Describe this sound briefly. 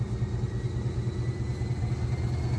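Diesel-hauled train with SM30 shunting locomotives passing slowly, rumbling.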